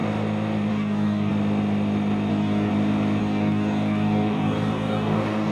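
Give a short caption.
Suzuki GSX-S150's single-cylinder engine running under way at a steady cruising speed.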